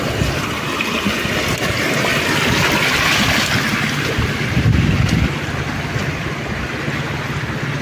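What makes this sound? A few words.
flowing water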